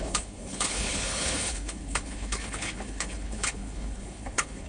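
Light, irregular clicks and knocks from a 1990-made geared grinding machine being handled, its gear and handle moving, with a brief hiss in the first couple of seconds.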